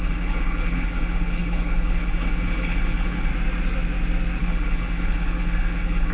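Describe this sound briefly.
Tow truck engine idling steadily.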